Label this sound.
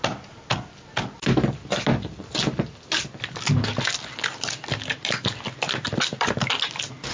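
knocking, frying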